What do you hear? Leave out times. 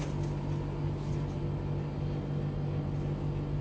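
A pigeon's wings flap in a short flurry as it beats against a glass balcony railing.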